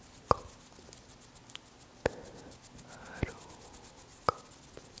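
Four sharp close-miked clicks about a second apart, the loudest just after the start, over faint breathy whispering.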